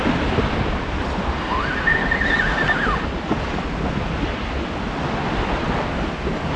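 Steady wash of a calm sea with wind on the microphone. About one and a half seconds in, a faint whine rises, holds for about a second, then drops away.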